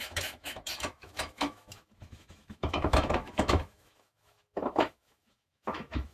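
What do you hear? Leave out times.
Loose bolts, washers and a spacer clinking against the steel plow-mount bracket.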